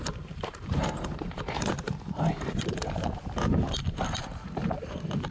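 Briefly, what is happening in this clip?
Footsteps on a loose gravel and rock trail: shoes crunching and scuffing on stones at a walking pace, in irregular steps.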